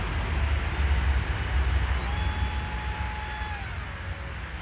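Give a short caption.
Radio-controlled paramotor's motor and propeller whining overhead.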